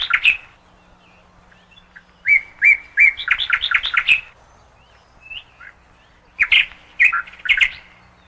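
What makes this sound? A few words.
bird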